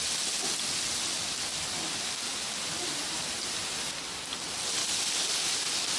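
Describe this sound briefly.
Battered food deep-frying in hot oil.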